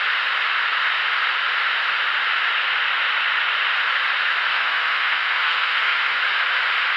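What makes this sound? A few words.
waterfall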